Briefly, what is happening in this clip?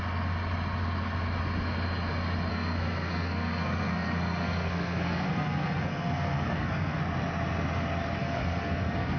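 Claas Ares 816 tractor engine running steadily under load, pulling a Claas Variant 180 RotoCut round baler baling straw. The engine hum and machine clatter grow gradually louder as the outfit comes close.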